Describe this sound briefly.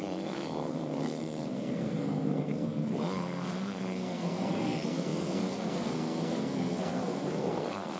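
Grasstrack racing motorcycles with standard-class underbone (bebek) engines revving hard and easing off through the corners. The pitch climbs and drops over and over, and more than one bike is heard at once.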